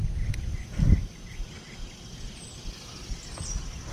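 Low rumbling bumps of wind and handling on the microphone, a sharp click about half a second in and a louder bump at about one second. Faint high bird chirps come in during the second half.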